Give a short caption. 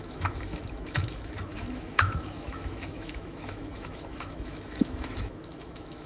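Gloved hand squishing and turning raw chicken pieces in a sauce marinade in a stainless steel bowl: irregular wet squelches, drips and small clicks against the metal.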